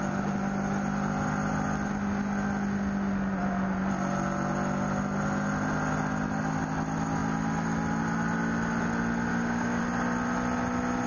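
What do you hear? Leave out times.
Kawasaki ER-6n's 649 cc parallel-twin engine running under way at steady cruising speed.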